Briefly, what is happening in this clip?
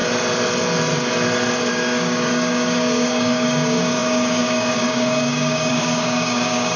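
MR-1 CNC gantry mill with an end mill cutting aluminum under flood coolant in a traditional milling pass: a steady spindle and cutting whine.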